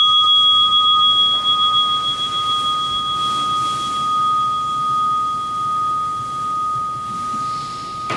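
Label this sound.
bell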